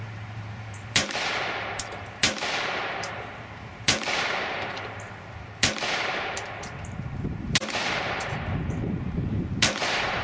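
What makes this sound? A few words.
pistol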